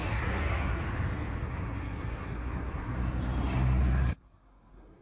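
Road traffic noise with a car passing close, loudest about three and a half seconds in, then cut off suddenly.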